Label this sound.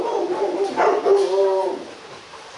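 dog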